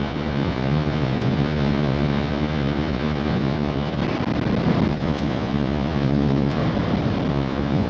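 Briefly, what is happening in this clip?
Wind buffeting the microphone of a helmet-mounted phone on a moving motorcycle: a loud, steady, rumbling rush that is heaviest in the low range, with the ride's road and engine noise under it.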